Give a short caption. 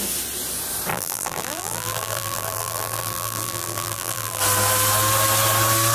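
Hand-held electric orbital sander spinning up and sanding a steel car door panel, with a steady motor whine and the hiss of the pad on the surface.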